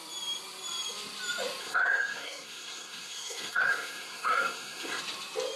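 A dog gives three sharp yelping barks, about one and a half, three and a half and four seconds in. Under them runs the steady high whine of a Blade 120 micro RC helicopter in flight.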